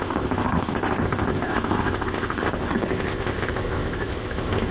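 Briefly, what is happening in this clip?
Pine branches and brush scraping and crackling against the ATV and the helmet camera.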